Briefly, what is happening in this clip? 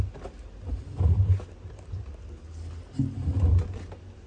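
Damp cloths being handled and pulled out of the drum of a front-loading washing machine: several low thumps and rustles, with a few light knocks.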